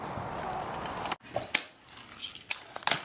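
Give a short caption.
Stunt scooter wheels rolling on concrete, with the deck and wheels clacking down in several sharp knocks as tricks land. The sound changes abruptly between short clips.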